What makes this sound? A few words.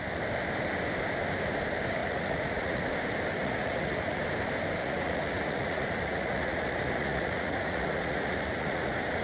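stream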